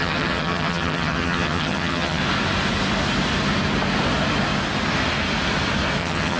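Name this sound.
rushing noise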